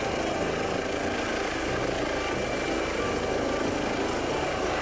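Air ambulance helicopter lifting off and climbing: steady rotor and engine noise with a thin, steady high whine over it.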